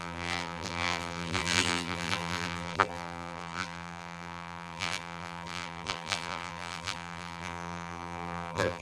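A knife cutting and scraping rolled spinach pasta dough on a wooden board, in a run of rubbing strokes. Then come scattered light clicks and a few sharp clinks of dishes and utensils near the end.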